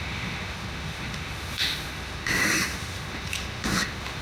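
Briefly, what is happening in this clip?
Close-miked eating of instant ramen noodles: a metal fork clicking and scraping on a wooden board as noodles are picked up, with wet chewing and lip smacks.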